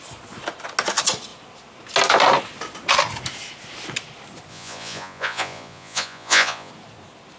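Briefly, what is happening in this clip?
Scattered clicks, taps and rustles of hands handling small parts, connectors and cables on a workbench while a repaired MacBook logic board is hooked up for a power-on test.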